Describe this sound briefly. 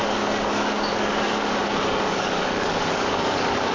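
Heavy earthmoving machine's diesel engine running steadily.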